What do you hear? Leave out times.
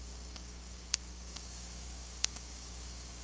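Recording noise only.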